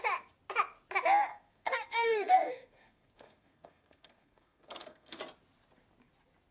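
Baby laughing in short breathy bursts, rising into a long high-pitched squeal about two seconds in, with one more short burst of laughter about five seconds in.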